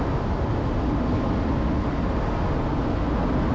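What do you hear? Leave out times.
Jeep Renegade driving at a steady pace: a continuous rumble of engine and tyre noise at an even level.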